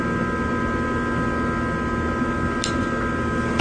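Steady electrical hum with several thin, high, steady tones running underneath. A single short click comes about two and a half seconds in.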